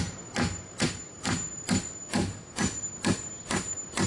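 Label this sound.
tool strikes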